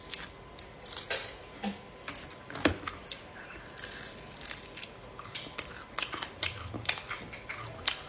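Air-dried chicken neck being pulled apart by hand and bitten and chewed close to the microphone: irregular crunchy clicks and sharp cracks as the dried meat and bone give way.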